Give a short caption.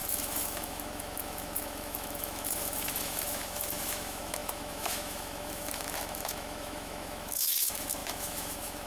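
A Hillsound Trail Crampon Ultra being pulled on over a boot: scattered clicks and clinks of its stainless steel spikes and chains, with rustling of the rubber harness and clothing as it is stretched into place.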